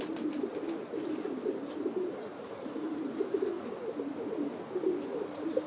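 Several domestic pigeons cooing at once, their low, wavering coos overlapping into a continuous murmur.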